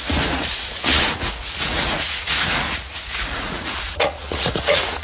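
Snowshoes crunching and packing down snow in steady stamping steps, about one every three-quarters of a second, followed by two sharp knocks a little over halfway through.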